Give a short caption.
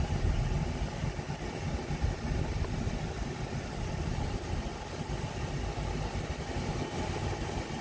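Steady road and engine rumble of a car driving at low town speed, heard from inside the cabin.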